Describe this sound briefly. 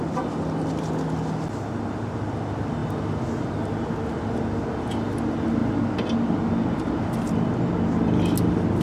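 A motor vehicle running nearby with a steady low droning hum.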